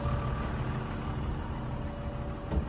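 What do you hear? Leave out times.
Perkins diesel engine of a Hyster H12.00XM forklift idling steadily.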